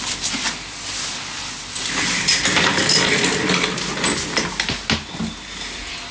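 Close handling noise: rustling and clattering with scattered light knocks right at the microphone, starting suddenly and busiest in the middle, with one sharp knock about four and a half seconds in.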